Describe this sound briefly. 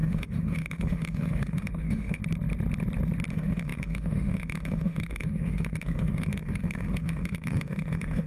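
Continuous low rumble of wind buffeting the microphone of a camera mounted on a mountain bike, with steady knocking and rattling as the bike rides fast over a rough dirt forest trail.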